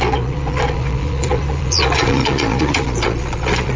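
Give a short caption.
Volvo EC55B mini excavator's diesel engine running steadily while its bucket digs and drops wet mud, with frequent clanks and knocks from the bucket and arm linkage.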